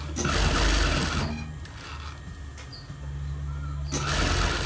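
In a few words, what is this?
sewing machine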